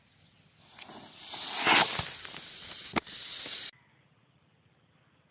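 Homemade sugar rocket motor on a toy jet igniting and firing: a hiss that swells about half a second in into a loud rushing hiss for about three seconds, with one sharp crack partway through, then cuts off suddenly.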